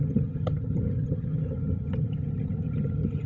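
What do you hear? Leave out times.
Muffled underwater sound of water washing around the camera, under a boat engine's steady low drone carried through the water.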